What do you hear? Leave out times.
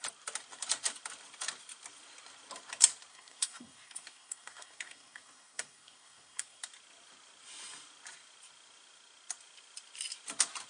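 A small screwdriver and a wire end clicking and ticking irregularly against a screw-terminal block on a CNC controller board as a wire is fastened in, with scattered sharp clicks and a few louder ones.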